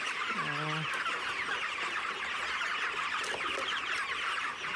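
A large flock of 30-day-old broiler chickens peeping and clucking in a dense, steady chorus of many overlapping high chirps. Two sharp clicks sound about three and a half seconds in.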